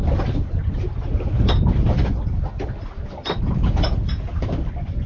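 Wind buffeting the microphone with a steady low rumble, broken by a few sharp clicks and knocks.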